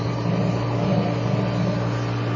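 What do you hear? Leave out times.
Stick-welding arc crackling steadily as a nickel electrode lays a bead on cast iron, with a steady low hum underneath.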